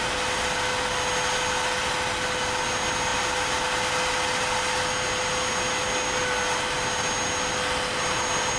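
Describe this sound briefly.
Router spindle of a BobsCNC E3 desktop CNC running at speed while its V-bit carves stars into wood: a steady high whine over cutting noise, dipping slightly a few times as the load on the bit changes.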